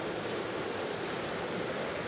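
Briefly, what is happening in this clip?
Swollen, muddy floodwater of Arroyo Paredon Creek rushing in spate, a steady unbroken wash of noise.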